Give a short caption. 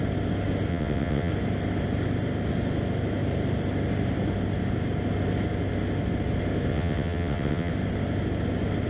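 Skyranger Classic microlight's engine and propeller droning steadily, heard from inside the cockpit in flight.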